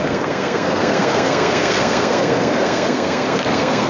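Steady rush of surf, with shallow waves and foam washing over the sand at the water's edge.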